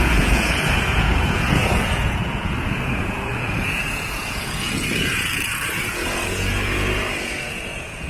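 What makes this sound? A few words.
traffic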